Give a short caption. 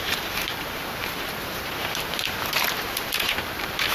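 Clear plastic packaging bag crinkling as it is handled, in irregular bursts of crackle.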